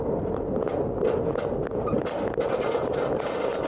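Steady wind and rolling noise on a bicycle-mounted camera, with frequent rattling clicks from the bike as it crosses railroad tracks and rough, cracked pavement, most dense in the second half.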